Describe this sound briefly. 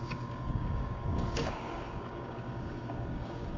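A motorboat engine drones steadily.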